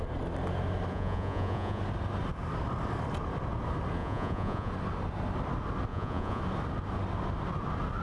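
Motorcycle engine running at a steady cruising speed, with road and wind noise over the rider's camera microphone on a rough road surface. A steady high tone comes in about two and a half seconds in and grows louder near the end.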